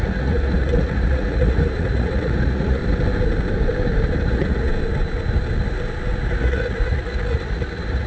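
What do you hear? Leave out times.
A camera gimbal's motors giving off a steady whine, heard over heavy wind and road rumble from riding at speed.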